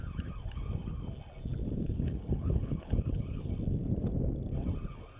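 Spinning fishing reel being cranked while playing a hooked fish, under a strong wind rumble on the microphone that is loudest in the middle.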